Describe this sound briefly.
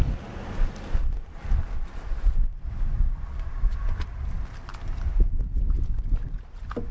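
Wind buffeting the microphone in a loud, gusting rumble, with scattered knocks and clicks from fishing gear being handled.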